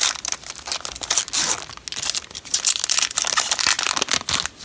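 Foil wrapper of a Pokémon trading-card booster pack crinkling and tearing as it is ripped open by hand, a dense, irregular run of crackles.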